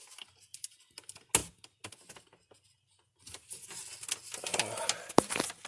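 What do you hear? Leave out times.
Handling noise: scattered light clicks and rustles as multimeter test leads are worked around a battery terminal.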